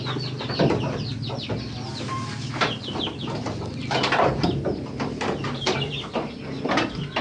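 Birds chirping in quick runs of short falling notes, with a few sharp knocks, the loudest about four and a half seconds in, over a steady low hum.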